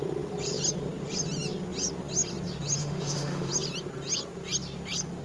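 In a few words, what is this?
bird chicks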